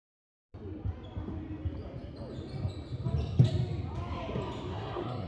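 Basketball dribbled on a hardwood gym floor, with repeated thumps and one sharper, louder bang a little past halfway, among the voices of players and spectators. The sound starts about half a second in.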